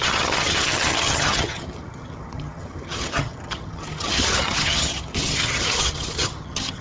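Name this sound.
roof scraping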